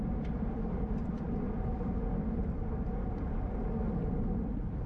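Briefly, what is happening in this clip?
Wind and road noise on a bicycle-mounted camera while riding a road bike at race speed: a loud, steady rush with a constant hum under it.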